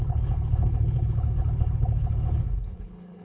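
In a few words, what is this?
truck exhaust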